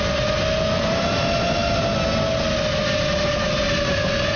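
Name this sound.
FPV drone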